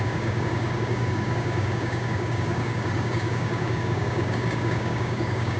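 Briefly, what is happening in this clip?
KitchenAid top-loading washing machine in its spin cycle, the tub turning at speed with a steady motor whir. Under it runs a steady hum from the frequency converter that powers the machine.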